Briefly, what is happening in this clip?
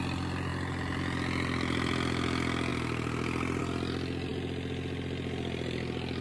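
John Deere 5039 tractor's three-cylinder diesel engine running as the tractor drives over soft field soil.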